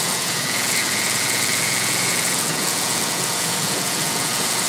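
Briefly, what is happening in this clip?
Yamaha V-MAX 1200's V4 engine running steadily at low revs while riding, under a dense rush of wind and road noise on the onboard microphone.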